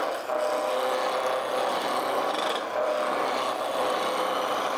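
A gouge cutting into a square wood blank spinning on a Shopsmith Mark 7 lathe, knocking the corners off to round it: a steady, rough, rasping cut. The lathe's motor runs underneath with a faint steady whine.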